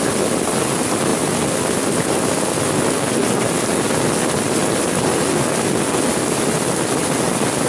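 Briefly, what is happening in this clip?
Heavy rain falling steadily, a dense, even rush of noise.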